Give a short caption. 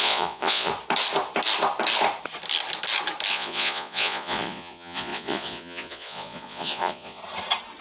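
Hand work on a car's interior while the rear seat and plastic pillar trim come out.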